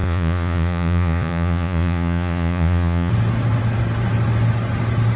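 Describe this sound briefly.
A steady low mechanical hum, like an appliance or fan motor running, with no change in pitch.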